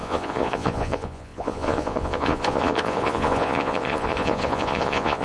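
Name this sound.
machine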